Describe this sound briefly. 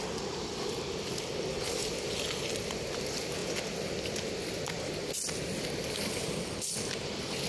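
Steady rush of water pouring through a weir's sluice gate.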